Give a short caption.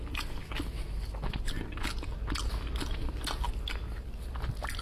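Close-up eating sounds: biting into and chewing braised lamb's-head meat in spicy sauce, with several louder bursts of crackly chewing clicks.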